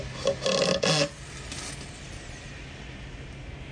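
Four quick knocks and scrapes of OSB boards bumping and rubbing against each other as they are fitted by hand, all within the first second or so, the third and fourth longer and the loudest.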